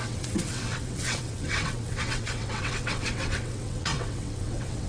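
A spoon scraping and stirring onions and spices that are frying in a nonstick pan, in a quick run of short strokes over a faint sizzle. About four seconds in there is a single sharp knock as the spoon is set down in the pan.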